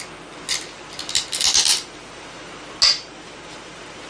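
Go stones clicking as they are handled, with a quick cluster of clacks about one and a half seconds in. About three seconds in comes one sharp, louder click as a stone is set down on the commentary board.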